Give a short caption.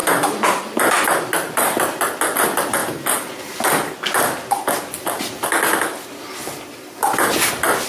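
Table tennis ball clicking off bats and the table in rallies: a quick, irregular run of sharp ticks, broken by short pauses between points.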